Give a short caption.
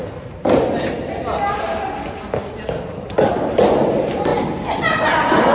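Soft tennis rally.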